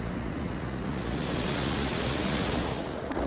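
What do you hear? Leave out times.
Class V whitewater rapids rushing loudly around a kayak, heard up close from the boat.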